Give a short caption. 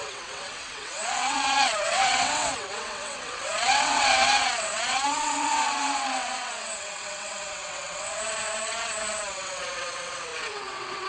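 FPV quadcopter's motors and propellers whining, the pitch rising and falling over and over as the throttle changes, with louder surges a few times.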